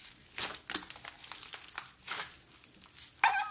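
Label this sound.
slime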